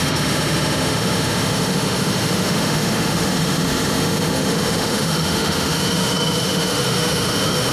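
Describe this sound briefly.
GE Jenbacher J612 V12 natural-gas engine running steadily under about 60% load: a loud, even drone with steady high whines above it.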